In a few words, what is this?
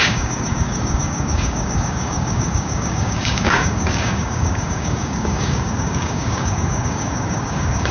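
room tone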